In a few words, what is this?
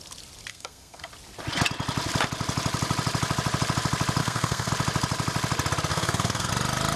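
water pump engine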